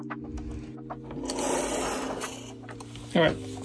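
Fishing reel being cranked as a swimbait is retrieved through the water, a mechanical whirring that swells about one and a half seconds in and then fades.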